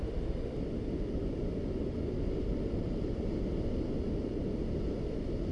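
Steady low rush of breaking surf washing over shore rocks.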